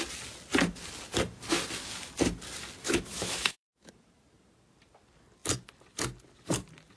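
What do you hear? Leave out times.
Thick slime squeezed and poked by hand, giving a dense run of sticky pops and crackles as air pockets burst.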